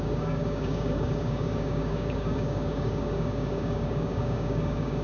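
Steady hum of a fume extractor fan drawing air through its hood and hose: an even low drone with a few held tones over it.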